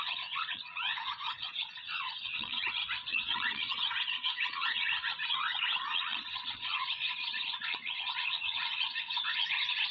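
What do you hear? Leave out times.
A large flock of swallows twittering: a dense, unbroken chatter of short high chirps.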